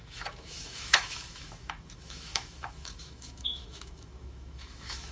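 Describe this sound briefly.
Thin pages of a large paperback coloring book being turned over and smoothed flat by hand: paper rustling and swishing, with several sharper crackles.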